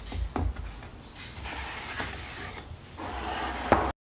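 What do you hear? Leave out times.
Graham cracker crumb crust being pressed and worked into a metal springform pan: rubbing and scraping with scattered knocks and taps against the pan.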